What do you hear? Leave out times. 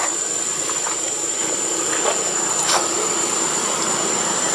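Steady high-pitched drone of insects over outdoor ambience.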